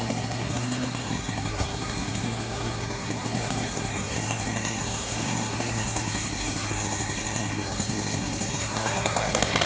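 Husqvarna 372XP two-stroke chainsaw idling steadily, with a single knock about one and a half seconds in. It starts to rev at the very end.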